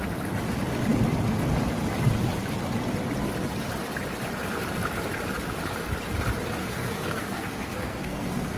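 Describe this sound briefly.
Seawater pouring over a small ledge in a rock channel into a tidal pool.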